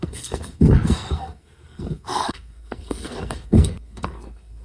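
A boulderer breathing hard, with sharp, noisy exhales and huffs, broken by a few heavy thumps, the loudest about half a second in and just before three and a half seconds in.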